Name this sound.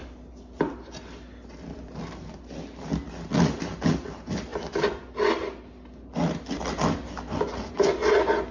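bread knife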